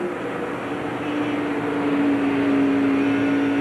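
Stock car engine at race speed heard through its roof-mounted onboard camera: a loud, steady high engine note that settles and holds level from about a second in.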